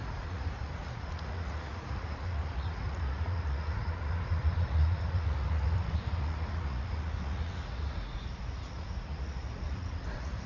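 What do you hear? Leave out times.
Steady low rumble of outdoor background noise, heaviest in the deep bass, with small swells in loudness.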